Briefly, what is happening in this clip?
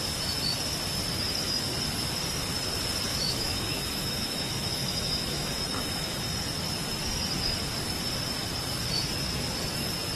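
Night insects chirring in a steady, continuous high chorus.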